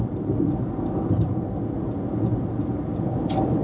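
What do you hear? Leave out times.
Car cabin road noise at highway speed.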